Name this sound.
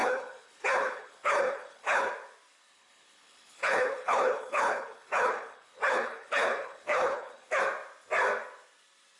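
dog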